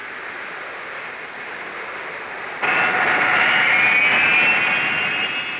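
Jet airliner engine noise: a steady rushing hiss, then about halfway through it jumps louder, with a high whine that rises slightly in pitch.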